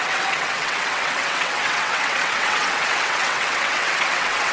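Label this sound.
applause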